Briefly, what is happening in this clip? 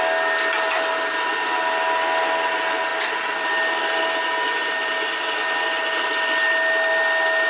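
Traeger pellet grill running with a steady motor whine from its fan, with occasional light clicks as fish pieces are laid on the metal grates.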